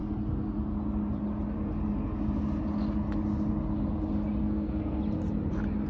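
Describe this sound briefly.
A steady, unchanging low mechanical hum over a constant low rumble, from machinery running at a distance.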